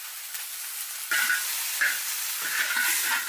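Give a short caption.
Pigeon meat sizzling in a large wok while a metal spatula scrapes and clacks rapidly against it in stir-frying.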